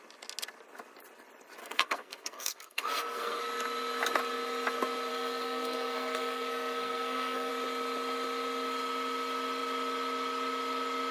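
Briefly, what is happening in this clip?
A few soft taps and scrapes.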